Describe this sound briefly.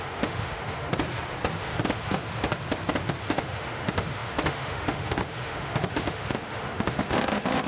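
Kerala temple-festival fireworks (vedikkettu).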